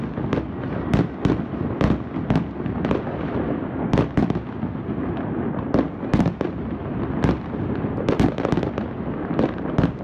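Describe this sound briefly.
Many fireworks going off at once: a constant din of bursting aerial shells and firecrackers.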